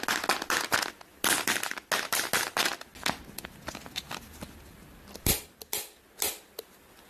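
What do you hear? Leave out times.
Kinder Joy egg being unwrapped by hand: the printed wrapper crinkling and tearing, the plastic capsule being pulled open and its foil lid peeled back.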